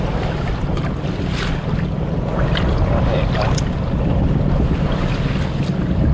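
Wind buffeting the microphone over open water, a steady low rumble, with scattered splashes and knocks of water and gear as the trap's catch is worked by hand.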